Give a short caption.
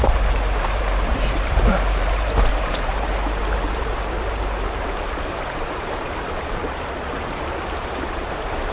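Shallow river running over stones: a steady rush of flowing water.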